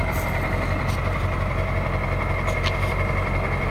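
Vehicle engine idling steadily: an even low hum with a faint constant whine above it.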